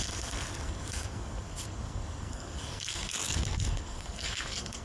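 Plastic food packet crinkling and rustling in the hand, in scattered bursts, loudest about three seconds in.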